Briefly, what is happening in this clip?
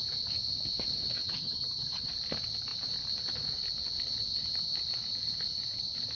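Steady, shrill chorus of insects droning without a break, with a few faint scattered knocks and taps.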